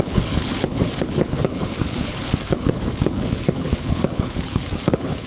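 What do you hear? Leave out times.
Fireworks barrage.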